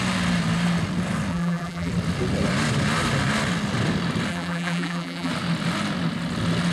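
Radio-controlled model airplane's engine running as it taxis, a steady hum that rises and falls in pitch a few times around the middle.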